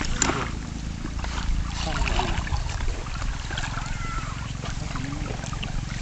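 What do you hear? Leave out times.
ADCP float boat being set down from a rope onto canal water.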